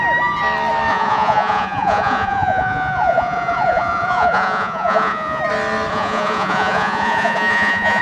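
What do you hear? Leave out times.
Fire engine's Powercall electric siren wailing on an approach.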